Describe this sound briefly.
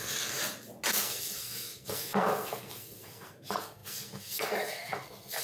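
Stiff paper rustling and crinkling as a sheet is folded and creased by hand on a tabletop, in irregular bursts.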